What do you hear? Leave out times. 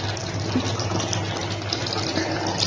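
Rui fish kalia gravy simmering in a pan after the fish pieces have gone in: a faint steady hiss with fine light bubbling, over a low steady hum.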